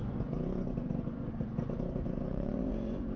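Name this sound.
motorcycle engine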